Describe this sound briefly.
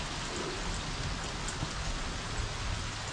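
Steady rain falling: an even hiss with faint scattered drop ticks.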